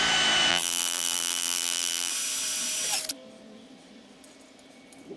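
Cordless drill boring a hole through a steel well casing: it runs steadily for about three seconds, changing tone just under a second in, then stops suddenly, followed by faint handling noises.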